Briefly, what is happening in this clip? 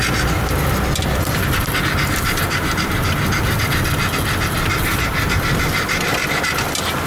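Dog panting rapidly and steadily inside a moving car, with the car's engine and road rumble underneath.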